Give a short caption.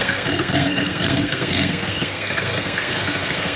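Electric hand mixer running steadily, its beaters whipping chilled custard and thick cream in a bowl.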